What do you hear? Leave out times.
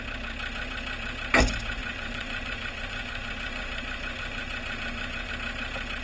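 Land Rover Discovery TD5's five-cylinder turbodiesel engine running steadily as the vehicle drives slowly, heard close to the front wheel.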